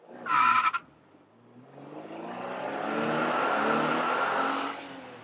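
A short, loud tyre squeal about half a second in, then a car engine revving up with rising pitch, swelling and fading away near the end.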